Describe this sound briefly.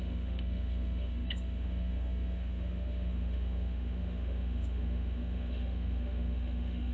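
A steady low hum and rumble.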